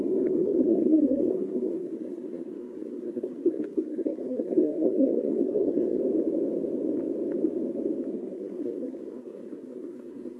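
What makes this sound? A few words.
underwater noise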